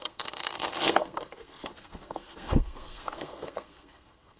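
Paper rustling and peeling off adhesive as cut-out figures and a large paper chart are pulled down and handled on a display board, densest in the first second. There is a soft thump a little under three seconds in.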